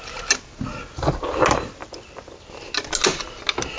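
Scattered light clicks and taps of a bolt, spacer and hand tool being handled while a bolt is started on an engine bracket; the loudest is a sharp click a little after three seconds.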